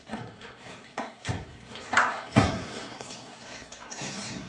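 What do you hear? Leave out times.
Old ceiling plaster and lath being knocked down with a long-handled tool.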